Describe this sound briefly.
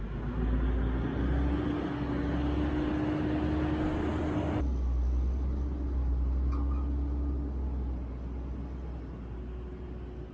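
Heavy diesel engines of a large four-wheel-drive farm tractor and a dump truck running while silage is unloaded at the bunker.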